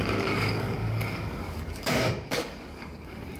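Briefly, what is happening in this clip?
Hard skate wheels, from a skateboard and aggressive inline skates, rolling with a rumble over rough concrete. Sharp clacks of tricks hitting and landing on concrete ledges come several times.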